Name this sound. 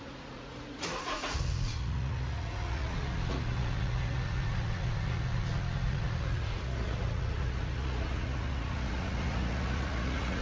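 car engine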